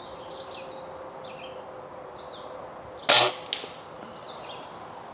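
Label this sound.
air rifle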